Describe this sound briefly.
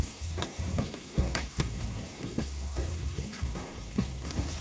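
Onion, carrot and bell pepper sizzling in oil in a stainless steel pan, stirred with a spatula, with a steady hiss and many small crackles throughout.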